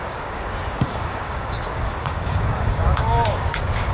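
Open-air football pitch sound: a steady low rumble of wind on the microphone, with a couple of sharp knocks of a football being kicked and distant shouts of players near the end.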